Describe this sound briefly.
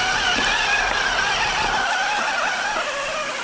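RC rock crawler's electric motor and gearbox whining, the pitch rising and falling as the throttle is worked, broken up by short noisy bursts.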